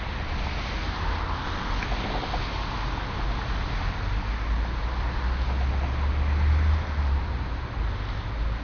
Ludwigsvorstadt-Isarvorstadt, 慕尼黑德國 - Soundwalk
From the beginning the crossroads, Then towards the station, Walking in the station platform, Direction to the station hall, Traffic Sound, Voice traffic lights